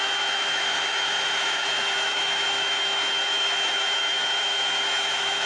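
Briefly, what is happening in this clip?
Fan-Tom lens cutting machine's three-phase induction motor spinning its cutter as it cuts the outline of a sunglasses mask lens: a steady high whine over the hiss of the cut.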